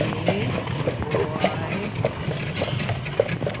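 Carriage horse's hooves clip-clopping at a walk while pulling a carriage, an even beat of a little under two hoof strikes a second.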